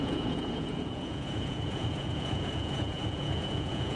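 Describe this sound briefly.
Railway coach wheels squealing on a curve.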